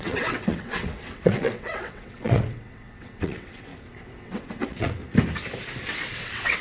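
Cardboard shipping boxes being handled and moved: about six dull thumps and knocks of cardboard, with flaps being folded shut.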